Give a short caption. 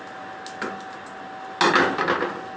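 Butter and oil sizzling in a frying pan.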